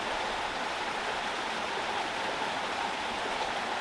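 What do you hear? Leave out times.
Steady rush of water flowing from a spring, an even hiss with no breaks.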